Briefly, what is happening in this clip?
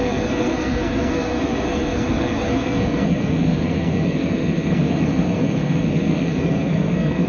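Steady engine and machinery noise of an aircraft flight line, with a constant hiss.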